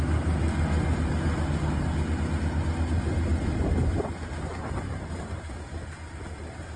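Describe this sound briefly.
350 hp OXBO 8430 sweet corn harvester working through the corn: a steady low engine drone over the broad noise of its harvesting machinery.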